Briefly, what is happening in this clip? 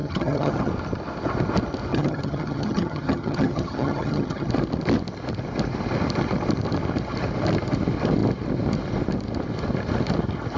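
Dog sled travelling along a snow trail: steady rushing noise of the runners sliding over snow, with wind on the microphone and a few scattered knocks.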